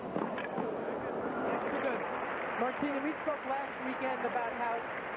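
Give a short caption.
Tennis ball struck by rackets in rallies, a series of sharp pops.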